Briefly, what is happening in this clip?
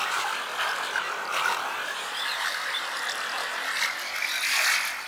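Computer-processed recording of sea waves.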